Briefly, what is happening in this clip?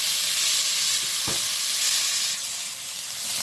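Beef pieces sizzling in hot oil in a pot while being stirred, with occasional light knocks and scrapes of a silicone spatula against the pot.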